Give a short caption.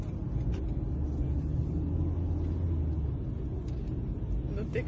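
Steady low road and engine rumble heard from inside a moving car's cabin.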